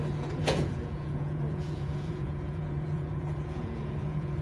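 Dubai Metro train standing at the platform with a steady low hum from its onboard equipment; about half a second in, a single sharp knock as the sliding doors close.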